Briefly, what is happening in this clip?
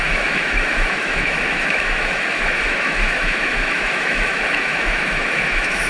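Steady rush of a rocky mountain creek, the water running fast over stones in shallow riffles, an even, unbroken sound.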